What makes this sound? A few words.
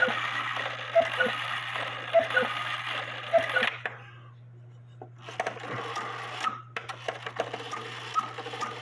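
cuckoo clock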